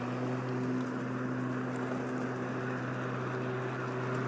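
Powersmart 80-volt cordless 26-inch twin-blade lawn mower running at full blade speed in mulching mode while cutting grass: a steady electric motor hum at one even pitch over a whooshing rush.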